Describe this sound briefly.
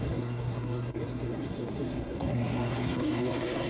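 Self-serve convenience-store coffee dispensers pouring into a paper cup. A steady low hum with the rush of the pour comes first.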